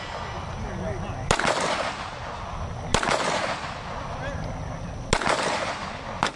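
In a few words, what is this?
gunshot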